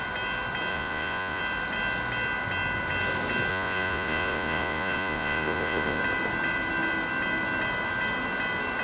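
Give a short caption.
Railroad crossing warning bell starting to ring as the signals activate and the gates lower.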